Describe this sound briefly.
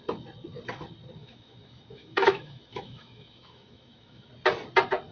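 Scattered short clicks and knocks of hands handling rubber hoses, wiring and fittings inside the open sheet-metal cabinet of a GOMCO 3060 suction machine, with the pump switched off.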